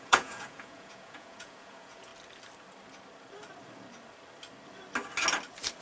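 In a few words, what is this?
ladle pouring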